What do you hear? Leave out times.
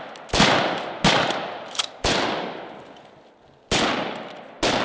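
Rifle shots in a firefight: about ten single shots at uneven intervals, each a sharp crack with a long echoing tail.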